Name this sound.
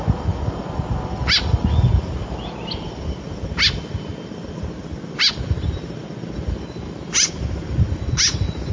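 woodswallow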